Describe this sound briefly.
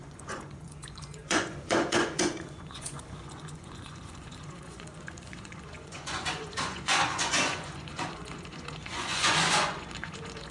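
Flat metal spatula stirring thick chicken curry in an aluminium pressure cooker pot, with irregular scrapes and knocks of metal on the pot and wet sounds from the gravy, over a low steady hum.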